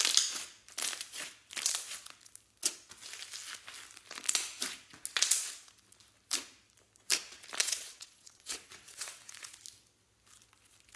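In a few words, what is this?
slime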